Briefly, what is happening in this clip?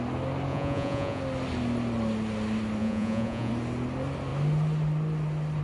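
Jet ski engine running at speed.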